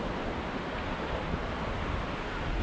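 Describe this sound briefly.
Small sea waves washing onto a sandy beach.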